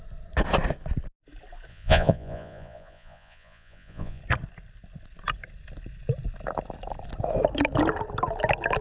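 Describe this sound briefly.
Water gurgling and sloshing around an underwater camera as a spearfisher swims, in repeated swells.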